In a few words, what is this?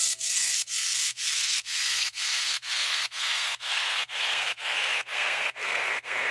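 swishing noise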